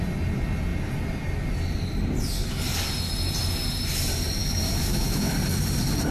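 Tammermatic T700 rollover car wash gantry running its drying-aid and rinse stage: a steady low mechanical rumble, with a high whine that sets in about two seconds in, dips in pitch and then holds steady. A short knock comes near the end.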